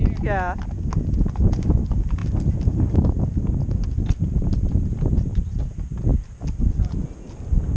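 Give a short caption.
Horses walking on a grassy, stony trail, their hooves clopping in an uneven patter over a steady low rumble.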